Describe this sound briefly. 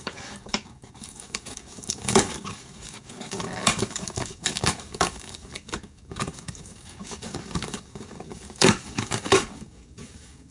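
Packing tape on a cardboard shipping box being cut and torn open, with scratchy scraping along the box seams and a few sharp clicks.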